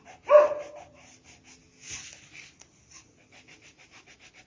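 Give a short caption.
Brown colour being rubbed on a workbook page to fill in a drawing.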